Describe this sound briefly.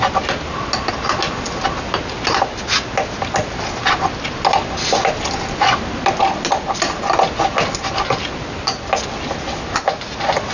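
Irregular small metal clicks and taps of a wrench working the handle nut on a Shimano Corsair 400 baitcasting reel, with handling of the reel's small parts; some clicks ring briefly.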